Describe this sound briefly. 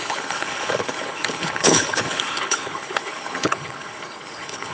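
Scattered knocks and scrapes of handling in a small fishing boat.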